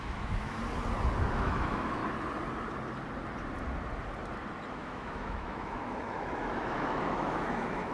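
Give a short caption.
City street traffic: cars passing one after another, three of them swelling up and fading away in turn over a steady background hum of the road.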